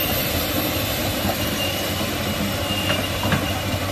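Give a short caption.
A 2011 Komatsu PC290LC-10 excavator's six-cylinder diesel engine running steadily, with scattered metallic clanks and thin high squeals from the machine.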